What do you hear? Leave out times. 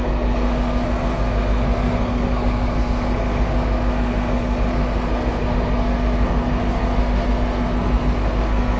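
A dhoni's inboard diesel engine running steadily under way: a constant low rumble with a steady hum that does not change in pitch or level.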